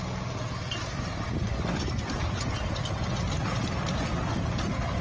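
Golf cart driving along, its motor humming steadily at first. From about one and a half seconds in, a rougher rumble with scattered knocks and rattles joins it as the cart bumps along.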